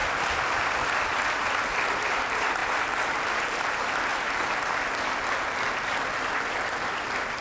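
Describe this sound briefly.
Audience applauding.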